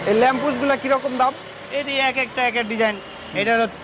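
Speech: a man talking in short phrases, over faint steady street background noise.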